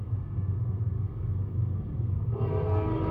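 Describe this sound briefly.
Freight cars rolling past with regular sharp clicks from the wheels.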